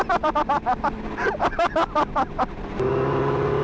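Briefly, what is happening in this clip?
A sport bike's engine running on the road with wind noise.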